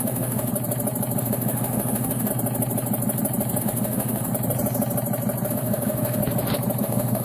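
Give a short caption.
Restored Jensen #50 model steam engine running steadily with a fast, even mechanical beat, turning a little slow, with a few light clicks along the way.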